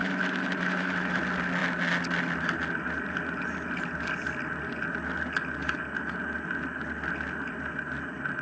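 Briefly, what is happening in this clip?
Steady rolling drone of a dog-drawn rig's wheels on a tarmac path, with scattered light knocks.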